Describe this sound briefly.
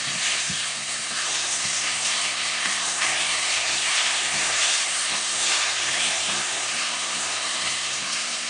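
Half-ripe mango pieces frying in hot oil with roasted ground cumin and sugar in a karahi, stirred with a silicone spoon.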